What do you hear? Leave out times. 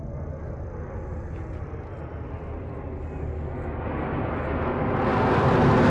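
Jet aircraft flying past.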